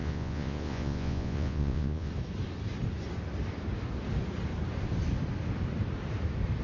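Freight cars of a Union Pacific mixed freight train rolling past, steel wheels on rail making a steady rolling noise, with wind buffeting the microphone.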